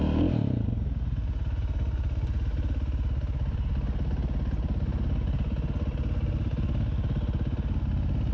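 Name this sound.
motorcycle engine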